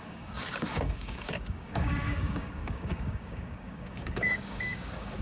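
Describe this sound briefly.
Power-folding third-row seat of a 2011 Lexus GX 460 folding down: the electric seat motor whines with clicks and clunks from the seatback.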